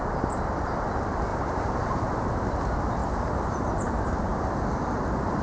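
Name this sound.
outdoor ambience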